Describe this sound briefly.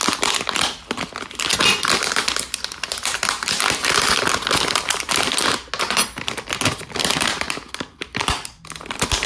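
Thin plastic packaging bag crinkling and rustling in the hands as it is worked open, in runs of crackle with brief pauses.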